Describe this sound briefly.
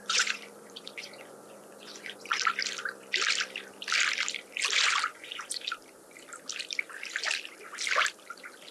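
Small lake waves lapping at the shore: irregular short splashes and trickles, one after another.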